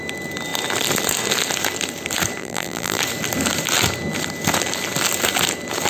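Thin white plastic packaging crinkling and rustling as hands pull and fold it open, in dense irregular crackles.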